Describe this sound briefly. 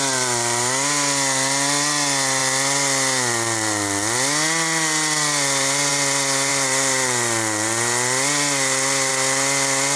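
Chainsaw fitted to an Archer portable chainsaw mill, running under load as its chain rips lengthwise through a log.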